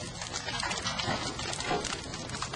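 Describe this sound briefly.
Fire in a pile of wooden debris, crackling with many irregular sharp pops and snaps over a steady low rumble.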